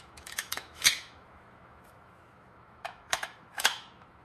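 Metallic clicks and clacks of an AR-15 rifle's action and magazine being worked by hand, in two quick clusters: one about half a second in, ending in the loudest clack, and another around two and a half to three and a half seconds in.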